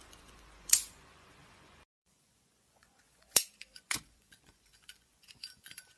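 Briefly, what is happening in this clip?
Zippo lighter's hinged metal lid being flicked open and snapped shut.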